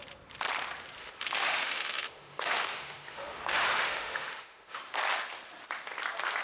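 Ippon-jime, a large group's single closing handclap, many hands struck together at once, heard about six times roughly a second apart, each stroke ringing out briefly. Steady applause sets in near the end.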